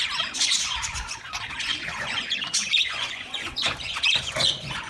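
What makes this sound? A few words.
budgerigar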